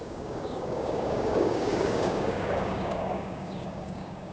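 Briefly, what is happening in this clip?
A pickup truck driving past on a snow-covered street.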